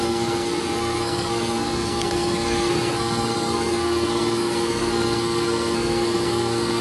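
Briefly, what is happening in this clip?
Electric motors driving the hydraulic pumps of a scrap-metal baler, running steadily: a constant machine hum with several fixed tones that never change in pitch.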